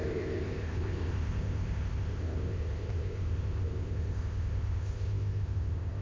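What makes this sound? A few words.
motor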